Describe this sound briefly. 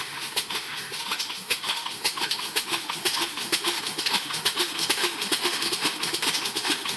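12 hp single-cylinder diesel engine starting up and running with a rapid, even chugging beat that grows steadily louder, driving a chaff cutter through a long flat belt.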